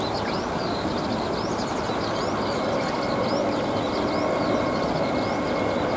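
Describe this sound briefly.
Steady hiss of rain outdoors, with a few short, faint bird chirps.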